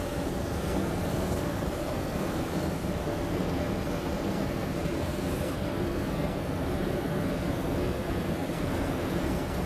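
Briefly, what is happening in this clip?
Automatic train wash plant running: water jets spraying and the wash machinery turning make a loud, steady rush.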